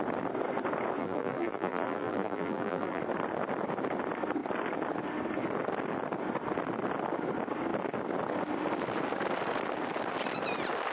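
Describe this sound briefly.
Wind and water noise from a small motorboat running at speed on open sea.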